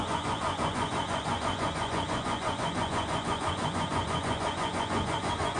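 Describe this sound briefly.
Starter motor cranking a 24-valve 5.9 Cummins inline-six diesel in a steady pulsing rhythm, the engine turning over without firing while its injectors are being bled of air.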